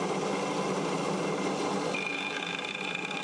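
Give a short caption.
Vintage Hopkins bench grinder running steadily on its first test power-up, the old motor working without trouble.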